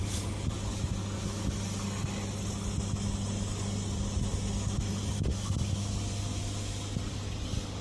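Steady low hum of an aquarium filter pump, with scattered low knocks and thumps, the loudest a little under five and a half seconds in.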